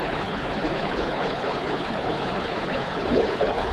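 A small stream's water running steadily, with a couple of brief louder moments about three and a half seconds in.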